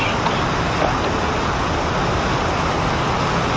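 Five-segment SLS solid rocket booster firing horizontally in a static test, a steady rumbling rush of rocket exhaust late in its two-minute burn.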